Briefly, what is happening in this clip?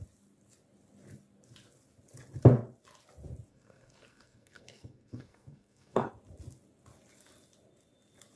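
Spatula stirring a thick mashed-potato mixture in a glass bowl as flour is worked in to stiffen it: soft irregular squelches and scrapes.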